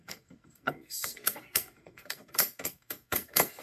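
Irregular clicking and rattling of mounting hardware being handled and hand-tightened on a kayak motor-mount plate, with a louder knock near the end.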